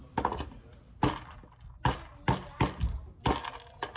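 A mallet striking walnuts on a wooden stool top, cracking their shells: about seven sharp knocks at an uneven pace.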